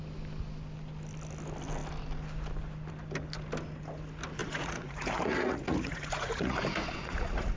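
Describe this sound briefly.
Sounds aboard a small fishing boat.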